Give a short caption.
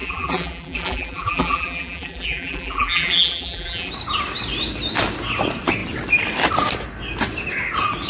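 Small birds chirping in quick runs of short, high notes, over footsteps crunching through dry fallen leaves, with a few sharper crackles and knocks.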